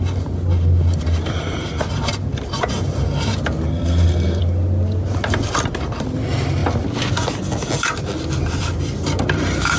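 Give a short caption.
Scattered metallic clicks and clinks of a combination wrench against the coolant temperature sensor and the engine block, as the sensor is being tightened by hand in a cramped engine bay.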